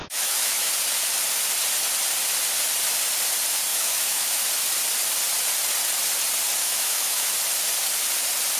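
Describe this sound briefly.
Waterfall rushing in a steady, even hiss, strong in the highs and thin in the lows.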